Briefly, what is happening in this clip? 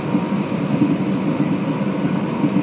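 Passenger train running along the line, heard from inside the carriage: a steady running noise of wheels on rail, with a faint steady whine.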